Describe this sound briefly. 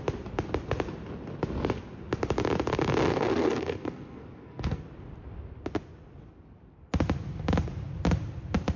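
Daytime aerial fireworks display: a rapid, irregular barrage of shell bursts and salute bangs.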